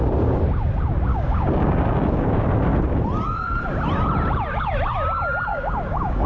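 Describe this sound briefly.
Police siren chirping in repeated short rising whoops.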